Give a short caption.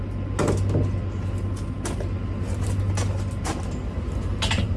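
Scattered sharp clicks over a steady low hum.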